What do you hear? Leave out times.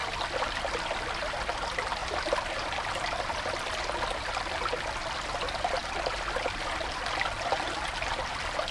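Shallow stream running over stones and pebbles: a steady babble made of many small splashes.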